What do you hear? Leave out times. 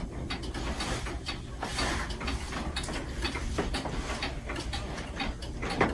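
Weight-driven pendulum clock ticking faintly and evenly, over quiet room tone.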